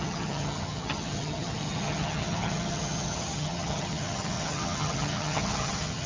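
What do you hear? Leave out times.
Diesel engine of a JCB 3DX backhoe loader running steadily.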